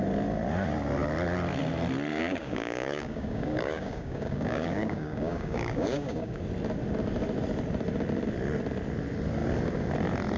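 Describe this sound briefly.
Motocross bike engine heard from the rider's helmet camera, revving up and dropping back again and again as it works through the gears around the dirt track.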